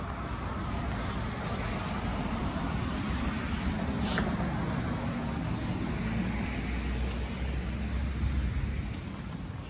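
Road traffic on a town street: a vehicle's low rumble swells and then falls away near the end, with one sharp click about halfway through.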